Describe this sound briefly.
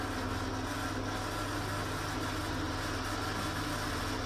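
Benchtop drill press running steadily as its bit drills a marked hole in a metal workpiece clamped in a drill-press vise.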